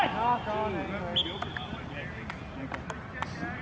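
A loud voice calling out fades away in the first half-second, followed by fainter shouts and voices across an open field and a few sharp clicks.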